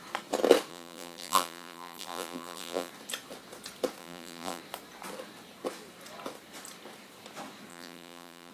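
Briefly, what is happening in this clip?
Close-up crunching and chewing of a crunchy snack.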